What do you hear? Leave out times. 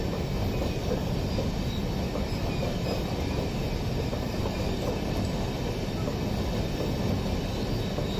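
LHB passenger coaches of an Indian Railways express train rolling slowly past, a steady rumble of wheels on the rails.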